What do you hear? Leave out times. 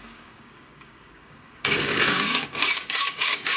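A hacksaw blade sawing through a thin brass strip in quick back-and-forth strokes.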